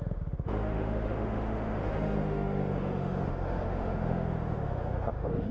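Husqvarna 401's single-cylinder engine running at a steady road speed, under wind and road noise. A voice comes in near the end.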